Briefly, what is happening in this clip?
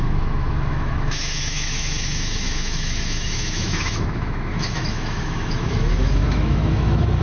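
Cabin sound of a Scania OmniCity articulated bus on the move: a steady diesel rumble with a gearbox whine that rises and falls through the gear changes.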